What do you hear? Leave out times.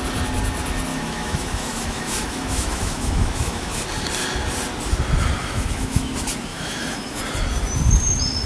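Pencil scratching on paper in repeated, faint sketching and shading strokes.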